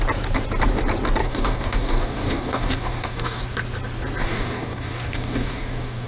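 Hand screwdriver driving a small screw into a model-kit part: a run of faint, irregular clicks and ticks, thickest in the first few seconds and thinning out towards the end.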